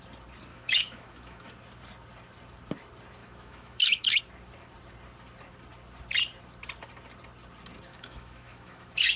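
Pet budgerigars giving short, sharp chirps a few seconds apart, with a quick pair of chirps about three and a half seconds in.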